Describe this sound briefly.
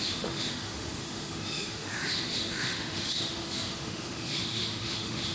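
Birds chirping.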